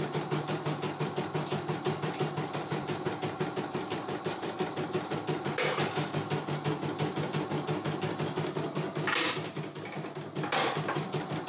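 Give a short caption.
CNY E900 computerized embroidery machine stitching a design, its needle running in a fast, steady rhythm.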